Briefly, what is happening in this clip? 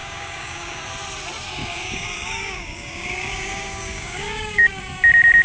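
Mavic Air drone propellers whining steadily, shifting in pitch now and then, under a loud high warning beep.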